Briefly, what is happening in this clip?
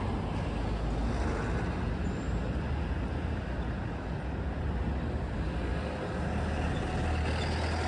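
Road traffic: cars, taxis and trucks driving past one after another, the engine and tyre noise swelling each time a vehicle passes close.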